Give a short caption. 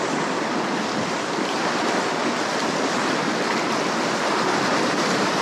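Sea water washing and rushing around the kayak, with wind on the microphone.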